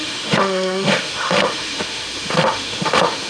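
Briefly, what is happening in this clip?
Kitchen knife slicing a red onion on a wooden cutting board.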